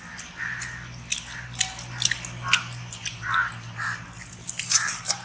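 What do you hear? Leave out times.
People eating grilled whole chicken with their hands: chewing, lip-smacking and tearing of meat, heard as many short sharp clicks and smacks.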